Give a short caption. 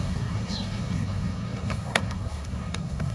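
A steady low mechanical rumble, with a few faint high chirps and light clicks as the power cord and plug are handled.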